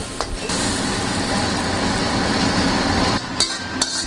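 Pork kidney and vegetables flash-frying in a wok over a high gas flame: a steady roar of burner and sizzling oil, with a couple of knocks of the metal spatula against the wok. About three seconds in this gives way to several sharp clinks and scrapes as the spatula turns the food out of the wok onto a plate.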